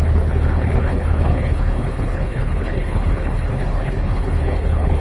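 Super Dimona motor glider's engine and propeller running steadily in flight, heard from inside the cockpit as a loud, even low drone with airflow noise over it.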